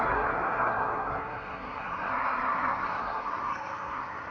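Steady rushing noise of a car driving, tyres and engine, loudest at the start and slowly easing off.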